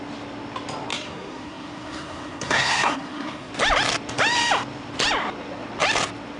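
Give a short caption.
Pneumatic screwdriver driving the side-cover bolts into an engine's crankcase.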